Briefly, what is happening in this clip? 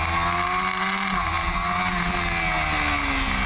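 Onboard sound of a Kawasaki Ninja 250R's parallel-twin engine at racing speed, its pitch climbing under acceleration and dropping off into corners again and again, over steady wind rush.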